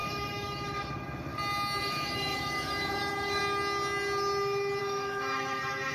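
Several semi-truck air horns blaring together in a long, sustained chord, the mix of pitches shifting a couple of times as horns join or drop out.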